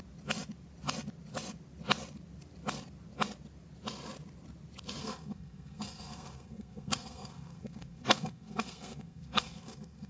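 A Hampton Forge knife slicing through packed balls of kinetic sand on a cutting board: a run of crisp crunches, about two a second, with a few longer gritty scrapes in the middle.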